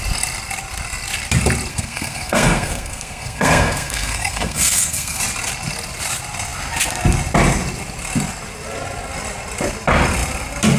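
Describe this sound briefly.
Sharp knocks of lightweight aerated concrete (hebel) blocks being tapped and set into place in a wall, with some scraping.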